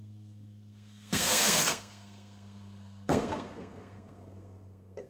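A 1.3G Heat Seeker firework rocket launching with a short rushing whoosh about one and a half seconds in, then a sharp bang as it bursts about two seconds later, fading away over a second.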